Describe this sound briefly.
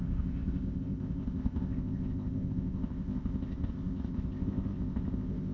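Side-by-side UTV engine running steadily while driving off-road.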